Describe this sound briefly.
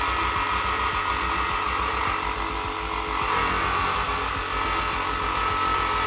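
Jigsaw cutting through the sheet-metal roof of a Mazda B2200 pickup.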